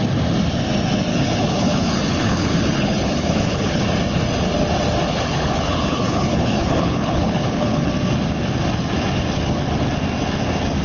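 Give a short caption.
Panavia Tornado's twin RB199 turbofan jet engines running steadily, a loud, even jet noise with most of its weight low.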